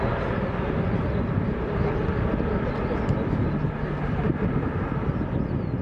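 Boeing 777-300ER's twin GE90-115B turbofans at take-off thrust as the airliner lifts off and climbs away: a steady, dense jet rumble that gradually fades.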